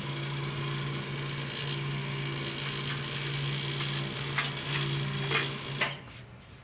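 Hand-held power drill running steadily for about six seconds with a few sharp clicks near the end, then stopping.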